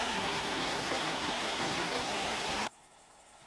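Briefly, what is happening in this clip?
A run of sharp, irregular clicks over a faint high chirring.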